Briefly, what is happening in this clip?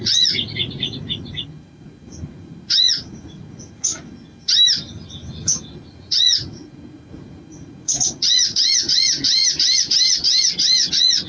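Male olive-backed sunbird singing: short bursts of high, thin chirps.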